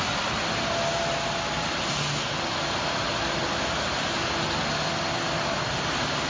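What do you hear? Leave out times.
Steady machine-shop din of machine tools running: a dense, even noise with faint tones that come and go.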